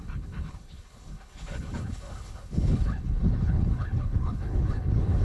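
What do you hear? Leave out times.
Geese honking, many calls overlapping.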